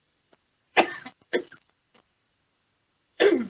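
Three brief vocal sounds, about half a second in, just after, and near the end, separated by silence.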